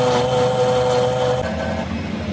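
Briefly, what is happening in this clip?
Metal lathe turning a steel axle shaft.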